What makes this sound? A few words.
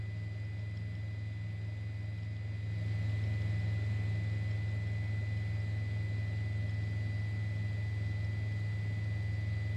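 helicopter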